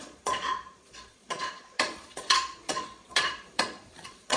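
A spoon stirring in a pressure cooker pot, scraping and clinking against the metal about twice a second, each stroke ringing briefly.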